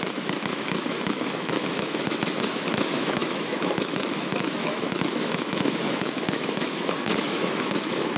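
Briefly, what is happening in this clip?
Fireworks going off in a dense, unbroken barrage.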